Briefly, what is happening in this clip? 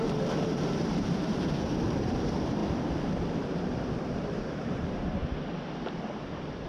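Small waterfalls pouring off a rock face and splashing into a river: a steady rush of falling water that slowly fades.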